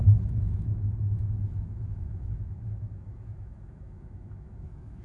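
Cabin road noise inside a moving Honda Step WGN Spada e:HEV minivan, heard from the rear seats: a low rumble with one brief louder thud just after the start, then gradually fading over the following seconds.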